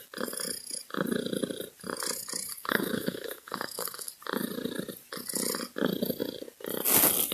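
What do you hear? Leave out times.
Tortoiseshell cat purring steadily.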